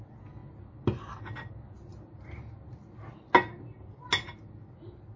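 Spoon clinking and scraping against a bowl of chicken sauce while dishing out: a short scrape about a second in, then two sharp clinks less than a second apart near the middle.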